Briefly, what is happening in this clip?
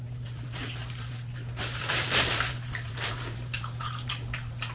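People eating fried chicken and rice.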